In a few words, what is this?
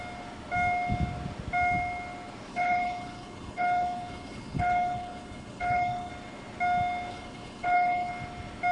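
crossing bell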